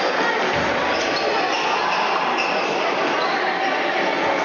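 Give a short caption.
Indoor futsal play in a large sports hall: thuds of the ball being kicked and bouncing on the court, under indistinct shouting from players and people courtside.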